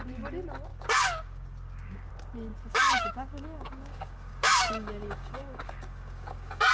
Geese are shouting when seeing us. This makes children scream too. The white goose is particularly painful ! Yeerk !
Nogent-le-Roi, France